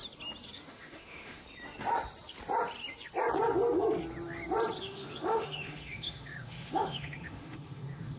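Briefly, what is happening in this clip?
Birds chirping in many short calls.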